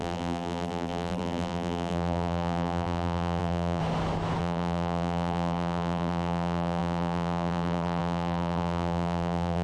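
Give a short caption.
Kolb Firefly ultralight's engine and propeller running steadily in flight, with a rush of air over the airframe.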